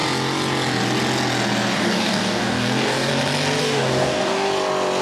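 Mud truck's engine running hard at high revs as the square-body Chevrolet pickup races around a dirt track, a loud steady note whose pitch changes about four seconds in.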